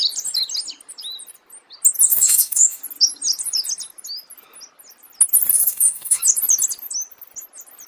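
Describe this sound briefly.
Songbirds singing.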